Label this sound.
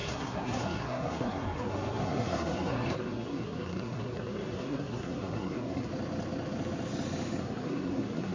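bus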